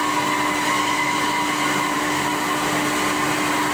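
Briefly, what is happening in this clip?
Steady machine whir and hum of forge-shop equipment around a plate-heating furnace, with a faint low throb pulsing underneath.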